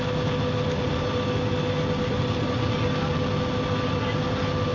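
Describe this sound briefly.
MCW Metrobus double-decker bus with its Cummins diesel engine running at a steady pitch for the whole stretch. A steady whine sits over the engine drone and a constant road-and-mechanical noise, and the pitch does not rise or fall.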